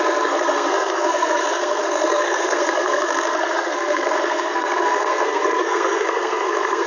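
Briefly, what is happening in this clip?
Diesel engine of a JCB 3DX backhoe loader running steadily under working load as the backhoe digs soil and swings it over to a tractor trolley.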